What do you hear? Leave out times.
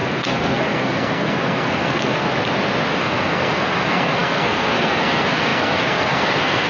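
River water rushing over rocky shoals.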